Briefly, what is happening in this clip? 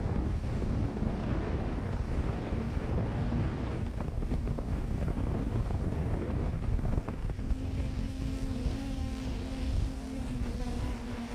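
Multirotor drone's motors and propellers running steadily, heard from the drone's own camera, with wind rushing on the microphone.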